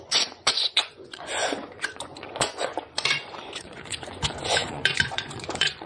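Cooked snail shells clicking and clinking against a ceramic plate as fingers pick through them, in many short irregular clicks.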